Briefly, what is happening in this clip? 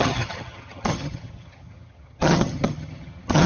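Daytime aerial firework shells bursting overhead with sharp bangs, each trailing off in an echo.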